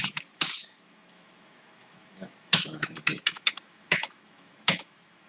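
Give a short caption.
Computer keyboard keystrokes as numbers and text are typed into a form.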